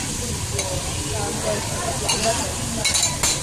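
Scallops sizzling in oil on a flat steel griddle, a steady hiss. Sharp metallic clinks of steel spatulas striking and scraping the griddle plate come a little after two seconds in, in a quick cluster around three seconds, and once more near the end.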